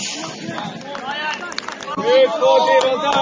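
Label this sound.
shouting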